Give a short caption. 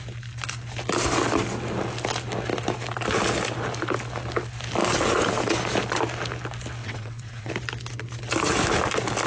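Hands squeezing and crushing dried, hardened reforms that have gone very crunchy with age.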